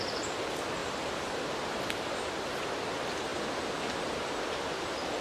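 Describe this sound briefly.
Steady rush of flowing water from a stream or waterfall, with small birds chirping over it now and then.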